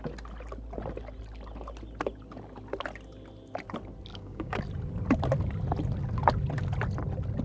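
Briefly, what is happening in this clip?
Small waves lapping and slapping against a canoe's hull and the shore in short, irregular knocks.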